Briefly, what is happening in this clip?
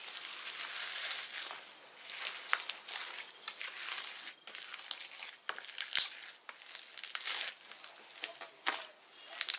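Hands squeezing and kneading foam-bead slime (floam) in a metal bowl.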